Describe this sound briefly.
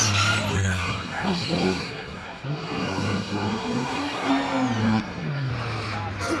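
Rally cars driven hard one after another, engines revving high and dropping back with each gear change.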